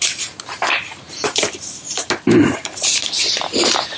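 Paper rustling and crinkling, a run of short scrapes and flicks, as the pages of a picture book are handled and turned.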